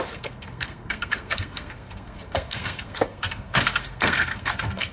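Shiba Inu pawing and scratching at the wooden kennel door, its claws clattering on the wood and the door rattling in a run of irregular taps and scrapes, loudest about four seconds in.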